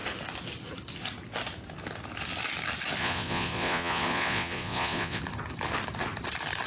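Cellophane wrapper of a Panini Prizm cello pack of trading cards crinkling and crackling as gloved hands work it open, with the sharpest crackles about two and a half and four and a half seconds in.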